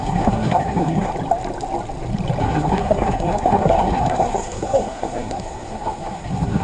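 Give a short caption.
Scuba diver's exhaled bubbles gurgling underwater, heard muffled through the GoPro's waterproof housing.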